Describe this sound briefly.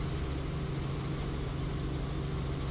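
Helicopter engine and rotor running steadily in flight: a constant loud drone with a strong low hum that does not change.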